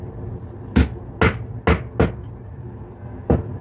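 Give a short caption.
Cleaver blade chopping through soft egg tofu and knocking on a plastic cutting board.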